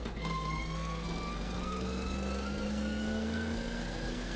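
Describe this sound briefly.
Stock car's V8 engine running hard at speed, heard from inside the cockpit.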